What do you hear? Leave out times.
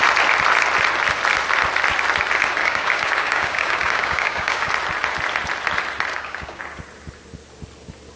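Audience applauding after a concert band piece ends.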